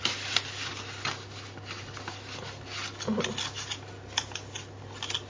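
Light rustling and small clicks of a banknote being handled and slid into a plastic pocket in a ring binder.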